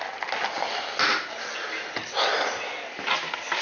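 Workshop handling noises as a paper cup of mixed epoxy is put down on a workbench: one sharp tap about a second in, then faint rustles and a few light ticks.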